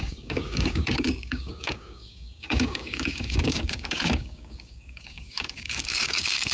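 Hands handling a car's dashboard wiring harness and its plastic connector while refitting a wire, making scattered light clicks and ticks. From about five and a half seconds in there is a dense crinkling rustle from the tape-wrapped harness.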